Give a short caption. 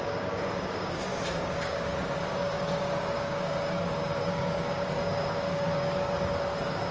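Bosch BGS21X320 bagless cylinder vacuum cleaner running steadily with a constant whine, with occasional sharp clicks.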